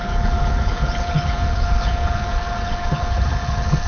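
Steady low background rumble with a faint, steady hum tone above it. No distinct strokes or clicks stand out.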